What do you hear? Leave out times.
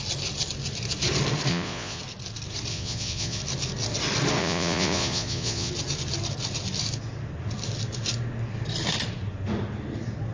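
Wire brush scrubbing plaster investment off a cast aluminum piece.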